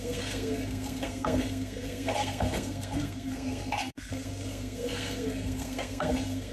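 A spoon stirring and scraping in a cooking pot, with a few light clinks of metal on the pot, over a steady low hum.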